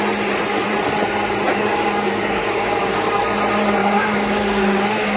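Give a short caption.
Concrete pump running steadily, a continuous mechanical drone with a constant low hum, as it pumps concrete through the delivery line.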